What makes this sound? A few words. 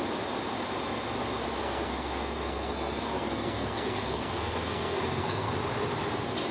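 diesel train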